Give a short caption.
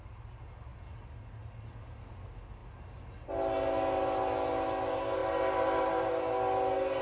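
Canadian National freight train's diesel locomotive horn sounding three blasts.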